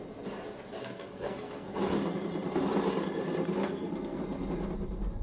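Water pouring from a spout into a plastic bucket, building up and running strongly for a few seconds before stopping. Near the end a low vehicle rumble takes over.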